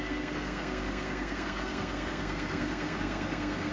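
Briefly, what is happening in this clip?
Copper wire granulator machine running steadily: a loud, constant machine din with a strong hum and a thin high whine over it.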